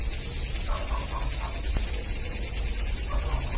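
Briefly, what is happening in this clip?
Crickets chirping: a dense, fast-pulsing, high-pitched trill that goes on steadily without a break.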